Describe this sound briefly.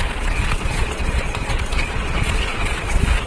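Timemore Chestnut C2 hand coffee grinder being cranked steadily, its stainless steel burrs crushing coffee beans in a dense, continuous crackle. It is set to a fine grind, 9 clicks.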